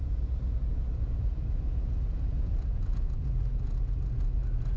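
Car-interior road noise while driving on an unsealed dirt road: a loud, steady low rumble of tyres and engine, with faint clicks and rattles over the second half.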